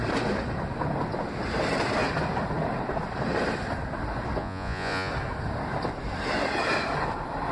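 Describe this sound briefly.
Canadian Pacific train cars rolling directly over a camera set between the rails: a loud, steady rumble and rattle of wheels and undercarriage overhead.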